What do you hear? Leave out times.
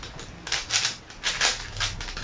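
A 5x5 speed cube being turned rapidly by hand.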